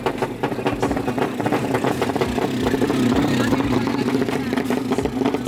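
Drag-race motor scooter engine revving hard, with a fast, rough pulsing exhaust note.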